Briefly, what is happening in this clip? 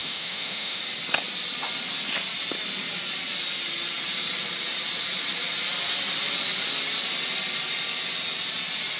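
Blade mQx quadcopter's electric motors and propellers whining steadily in flight, a high-pitched buzz whose tone shifts as the craft moves about.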